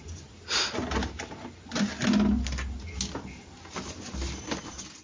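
Rustling and light knocks of carrots and potatoes being handled in a cloth shopping bag and a plastic basket, in a few short, irregular bursts.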